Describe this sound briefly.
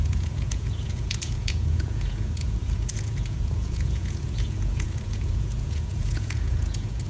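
Two budgerigars pecking and husking seed from a person's palm: irregular small beak clicks and crackles over a low steady rumble.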